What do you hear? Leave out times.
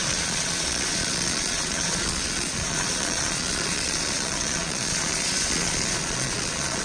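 Hot water from a hose nozzle spraying steadily onto a produce case's evaporator coil and drain pan: a continuous hiss of the jet with splashing, flushing out slime that plugs the drain.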